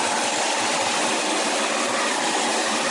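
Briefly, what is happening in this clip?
Cordless stick vacuum cleaner running steadily, its motor giving a constant loud rushing hiss as the brush head is drawn over a minipig's bristly coat.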